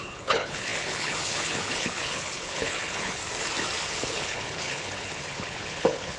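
Two metal clanks as the lid comes off a handi, then onion, tomato and ginger-garlic masala sizzling steadily in oil. A few light spoon knocks against the pot come near the end.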